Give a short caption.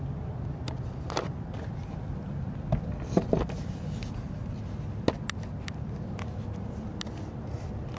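Steady low rumble of distant road traffic.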